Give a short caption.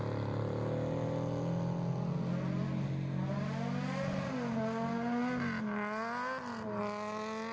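Off-road race vehicle engine revving hard over a rough dirt track.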